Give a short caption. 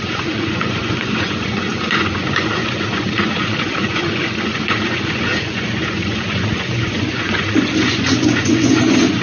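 Pork bone and vegetable soup boiling in a metal pot.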